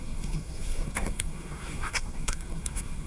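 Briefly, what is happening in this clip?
Two people biting, sucking and chewing on raw lemon wedges: a scatter of short, irregular mouth clicks and crunches.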